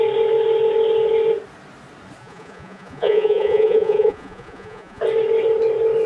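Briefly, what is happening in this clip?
Ringback tone of an outgoing phone call heard through the phone's speaker.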